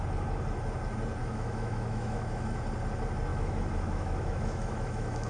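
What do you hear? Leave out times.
Heavy diesel engine running steadily.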